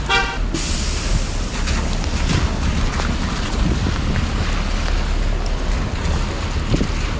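Steady wind rumble on an action camera's microphone over a wash of noise from a rain-soaked street.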